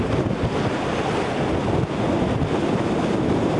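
Wind buffeting the camcorder's microphone: a loud, uneven noise, heaviest in the low end.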